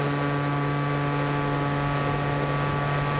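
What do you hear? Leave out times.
Petrol engine of a radio-controlled Piper L-4 Grasshopper model plane opened up to full throttle.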